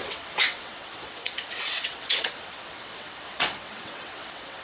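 A steel tape measure being handled against the beam and the steel support column: a handful of sharp clicks about a second apart, with a short rattle near the middle.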